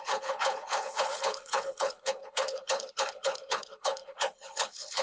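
Steel brake cable being pushed and pulled by hand through a 1949 VW Beetle floor pan's brake-cable conduit tube: quick rasping strokes, about three a second, with a steady ringing note underneath. It is rodding out a buildup of old grease in the tube.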